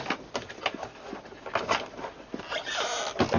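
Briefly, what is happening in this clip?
Handling noise from the hard plastic case of an Amstrad ALT-286 luggable computer: a few sharp clicks and knocks.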